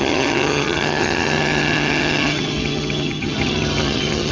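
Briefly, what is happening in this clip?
Stomp supermoto pit bike's small single-cylinder engine under hard acceleration on track, its pitch climbing through each gear and dropping sharply at each shift.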